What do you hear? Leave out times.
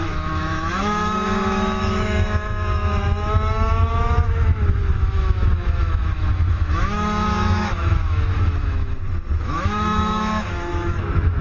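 Minimotard engines being ridden hard on a tight track.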